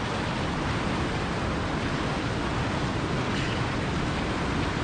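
Whitewater rushing loudly and steadily over a rapid's pour-over, splashing right against the microphone around a pinned kayak.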